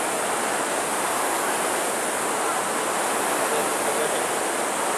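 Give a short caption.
Many air-braked rowing ergometer flywheels spinning at once, giving a steady, even whooshing rush as the rowers pull through their strokes.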